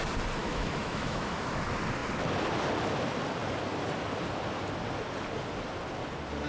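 Fast mountain stream rushing and splashing over rocks in white-water rapids, a steady noise.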